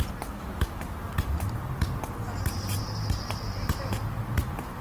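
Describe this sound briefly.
A football being juggled on the feet and thighs.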